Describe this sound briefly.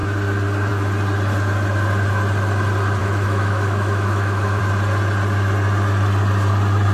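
Salvaged appliance electric motor driving a makeshift lathe's large belt-driven wheel.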